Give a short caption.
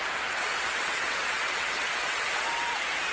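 Studio audience applauding steadily, with scattered cheers and whistles.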